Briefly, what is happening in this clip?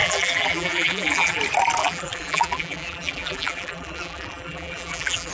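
Water pouring in a thin stream into the JetBoil Flash's metal cooking cup.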